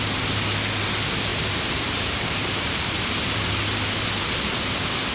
Bluff View, Glencoe, Missouri, USA - Bluff View
Symphony of cicadas, wind blowing through the trees, airplanes and murmurs